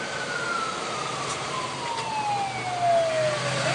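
Emergency vehicle siren in a slow wail: high at first, falling steadily in pitch over about four seconds, then sweeping quickly back up near the end. A fainter second siren sounds higher up, over a steady low hum of engine and road noise.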